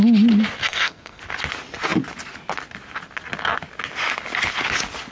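A short hummed note that wavers in pitch, then paper bills and envelopes rustling and crinkling, with small clicks and taps as they are slid into a wallet.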